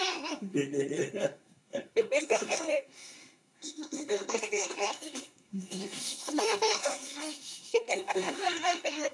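A baby belly-laughing in repeated fits with short breaks between them, set off by a cat licking its toes.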